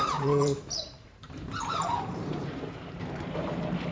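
Sliding classroom blackboard panels being pushed by hand, a steady low rumble of the panels running in their frame. A short male vocal sound comes at the start.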